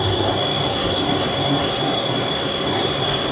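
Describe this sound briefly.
Mazak CNC lathe running with its spindle at about 2,000 rpm while tool 2, a VBMT turning insert, profiles the bar's outside diameter. The sound is a steady high whine over even machine noise.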